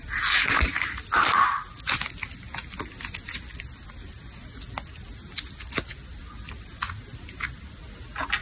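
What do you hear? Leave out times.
Clear pink slime being squeezed, stretched and pulled apart by hand, giving irregular sticky clicks and pops.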